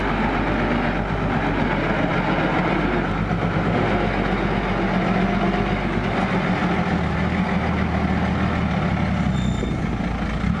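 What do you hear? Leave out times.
Isuzu six-wheel dump truck's diesel engine running as the truck drives and manoeuvres.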